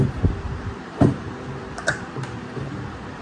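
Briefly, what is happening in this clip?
Wire whisk stirring thick custard in a nonstick frying pan, with faint scraping and ticking.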